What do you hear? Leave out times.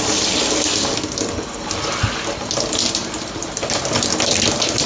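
Water spraying from a handheld shower head onto ceramic wall tile and the shower pan, rinsing off the acid cleaner.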